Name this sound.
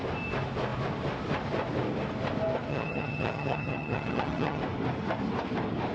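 freight train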